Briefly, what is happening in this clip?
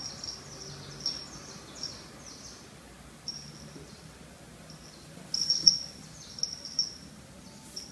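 Insect chirping.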